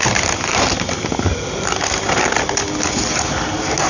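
Paper liner of a cardboard cake box crinkling and rustling as it is unfolded by hand, in a run of short irregular crackles that are busiest in the first second.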